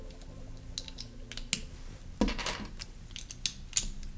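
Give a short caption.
Plastic LEGO bricks clicking and clattering as they are handled, pressed together and pulled apart.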